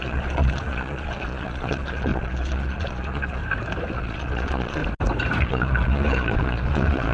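Wind on the microphone and water washing along the hull of a small sailboat under way, with a few light knocks and splashes. The sound cuts out for an instant about four and a half seconds in.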